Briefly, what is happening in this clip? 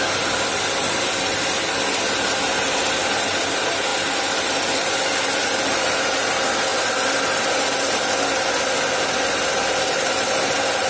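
Compressed air hissing steadily from a gravity-feed paint spray gun as it sprays paint onto a car's body panels, over a steady machine hum.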